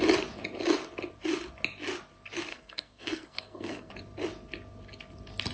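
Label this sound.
chewing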